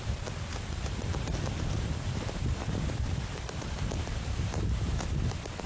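Handling noise from a handheld phone's microphone: a low rumble with scattered, irregular clicks and taps.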